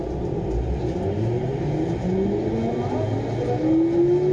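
Rubber-tyred VAL 208 metro train accelerating away from a station, its traction motors giving a whine that climbs steadily in pitch, several tones rising together over a low running rumble.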